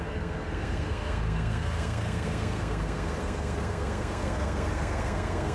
Μιχαήλ Καραολή, Ξάνθη, Ελλάδα - Mpaltatzi Square/ Πλατεία Μπαλτατζή 09:45
Mild traffic, people passing by, talking.